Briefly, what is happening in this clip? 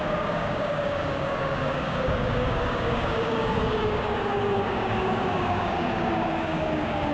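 Train running, with a steady rumble and a whine that falls slowly and steadily in pitch.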